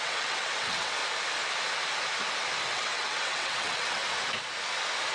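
Steady rushing cockpit noise on the flight deck of a Boeing 737 in flight on approach: airflow over the aircraft, with a couple of faint knocks and some faint crackles near the end.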